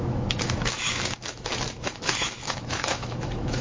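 Clear plastic Lego parts bag crinkling and rustling in the hands as it is handled and opened, in a string of irregular crackles.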